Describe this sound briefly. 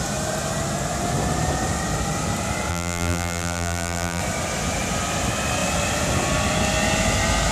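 Jet engine of a jet-powered Kenworth semi truck spooling up.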